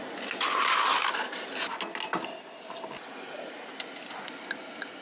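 Rustling and sharp clicks of a sake bottle and its packaging being handled and opened, busiest in the first half, then a few faint small ticks.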